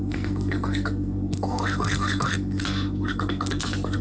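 Soft whispering with many small clicks, over a steady low hum.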